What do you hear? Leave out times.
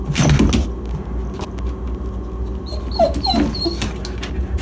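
A dog whining and whimpering in short broken sounds.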